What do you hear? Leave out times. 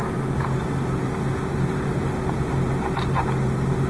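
Steady low electrical hum of room tone.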